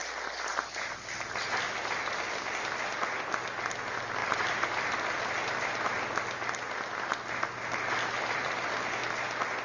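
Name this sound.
applause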